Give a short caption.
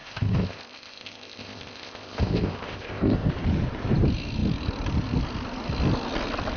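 Mountain bike riding fast down a dirt trail: wind buffets the helmet or chest camera's microphone, with the tyres rolling over dirt and irregular knocks and rattles from the bike over bumps.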